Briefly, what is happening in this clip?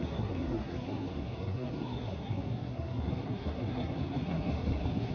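Container freight train hauled by an EF210 electric locomotive passing at speed.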